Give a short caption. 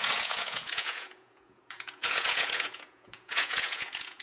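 Kitchen tap running in bursts, turned on and off.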